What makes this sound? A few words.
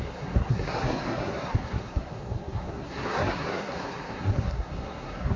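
sea waves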